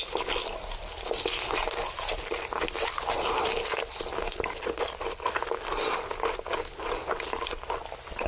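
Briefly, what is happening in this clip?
Close-miked eating of roast chicken dipped in melted cheese sauce: biting, crunching and wet chewing, a dense run of sharp crackles.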